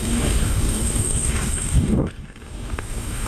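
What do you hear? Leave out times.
A YT Capra full-suspension mountain bike being ridden on a dirt trail: steady tyre and drivetrain noise with rattling from the bike.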